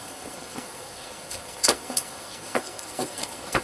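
Small metal bolts and nuts clicking against the bracket plate as fingers line them up and feed them through: about five short, separate clicks, mostly in the second half.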